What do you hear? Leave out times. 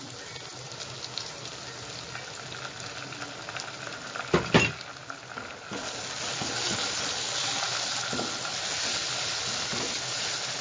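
Chopped onions and tomatoes sizzling as they fry in a pan, stirred with a wooden spatula.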